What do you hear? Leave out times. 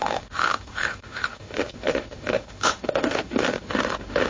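Close-miked chewing of eating chalk.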